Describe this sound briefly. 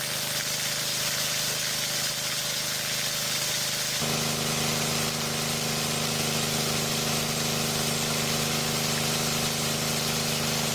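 Small engine-driven water pump running steadily as it pumps water out of a pond.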